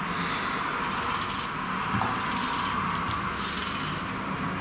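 Kitchen knife slicing a peeled raw potato held in the hand: about four drawn cuts roughly a second apart, each a short scraping swish.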